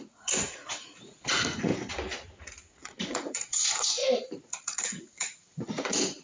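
Plastic toy dishes, a colander and pots clattering and knocking against a plastic toy kitchen as they are handled and stacked, in an irregular run of clicks and knocks.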